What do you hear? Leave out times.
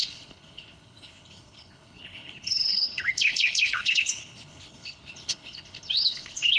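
A songbird singing.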